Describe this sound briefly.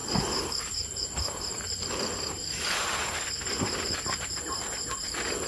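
Forest insects calling.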